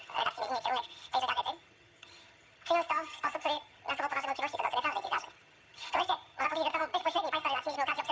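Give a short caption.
Speech: a voice talking in short phrases.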